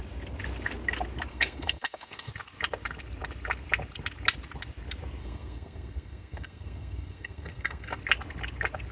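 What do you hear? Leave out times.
A cat chewing food: a faint run of many small, sharp, irregular crunches.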